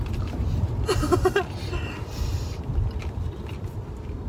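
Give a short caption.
Steady low rumble inside a moving car's cabin: road and engine noise while driving.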